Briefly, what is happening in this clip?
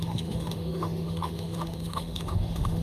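A dog chewing and tearing at a raw goat kid carcass.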